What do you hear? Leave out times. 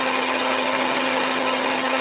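Electric hot-air popcorn maker running: its fan motor holds a loud, steady whine over a rush of blown air. The kernels are still heating and are not yet popping.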